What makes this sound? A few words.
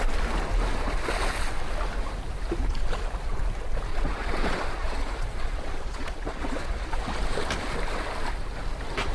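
sea waves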